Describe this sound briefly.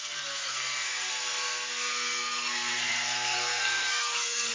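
Angle grinder with a cutting wheel cutting a curved line in new sheet-steel patch panel, the wheel skimming across the top of the metal along the scribed line rather than plunging straight down.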